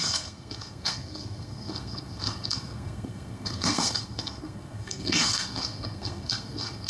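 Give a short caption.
Close-up eating sounds: a person chewing fried quail and papaya salad with wet mouth clicks and crunches, and a few louder clatters of a spoon against the metal bowl.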